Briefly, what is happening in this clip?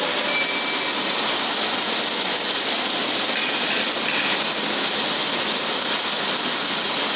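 Parpas CNC milling machine cutting Hastelloy X nickel alloy under flood coolant: a steady, unbroken rushing hiss of coolant spray and cutting, with a faint steady whine underneath.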